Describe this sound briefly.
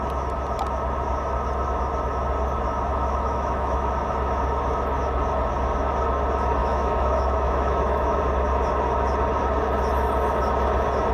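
HŽ series 2062 EMD diesel-electric locomotive running and drawing nearer at the head of a freight train, its engine growing steadily louder. Crickets chirp in a steady rhythm behind it.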